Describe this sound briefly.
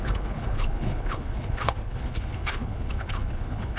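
Mercedes-Benz 380SL V8 idling with a steady low rumble during a vacuum-gauge test. About a dozen short, high squeaks come at irregular intervals over it.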